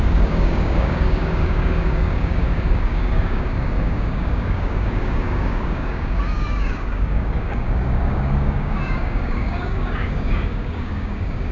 Shuangcheng St., Taipei City - Walking across the different streets
Walking across the different streets, Environmental sounds, Motorcycle sound, Traffic Sound, Binaural recordings, Zoom H4n+ Soundman OKM II
Zhongshan District, Taipei City, Taiwan, 6 February 2014, 18:28